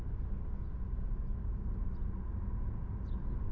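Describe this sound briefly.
Steady road noise of a car driving at low speed, heard from inside the cabin: a continuous low rumble of engine and tyres.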